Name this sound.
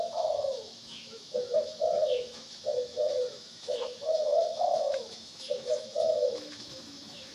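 pigeon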